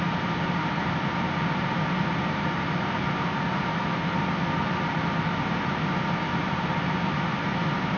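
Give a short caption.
Steady mechanical hum with a thin high whine, holding even and unchanged throughout.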